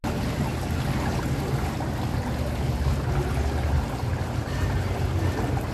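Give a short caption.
Restaurant dining-room background noise.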